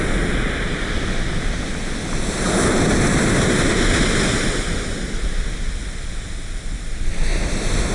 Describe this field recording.
Sound of the waves, Zoom H4n+Rode NT4